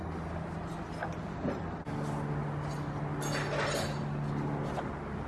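Steady low machine hum, which changes pitch about one and a half seconds in, under light clicks and a brief rubbing scrape as a spin-on fuel filter is threaded onto its filter head by hand.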